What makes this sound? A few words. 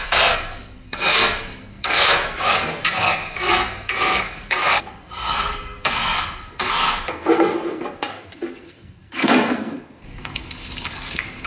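file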